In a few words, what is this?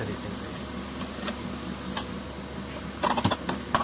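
spoon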